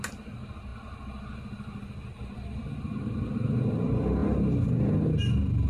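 Hot air rework gun blowing onto a circuit board to reflow the solder under a newly placed IC. Its air makes a low rumble that grows steadily louder from about one and a half seconds in, with two small clicks at the very start.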